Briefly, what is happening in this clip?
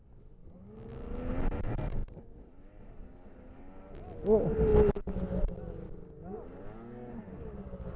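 Yamaha SRX snowmobile's two-stroke engine revving in repeated rising and falling bursts.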